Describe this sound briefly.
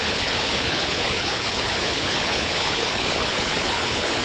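A large waterfall heard up close: an unbroken, steady rush of falling water that sounds like continuous thunder.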